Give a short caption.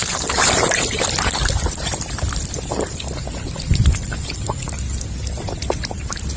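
Many small stranded fish flapping and wriggling in wet mud and shallow water.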